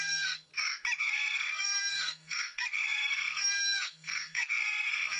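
Smartphone alarm playing a rooster-crowing ringtone, the same crow repeating about once a second, then cutting off suddenly near the end.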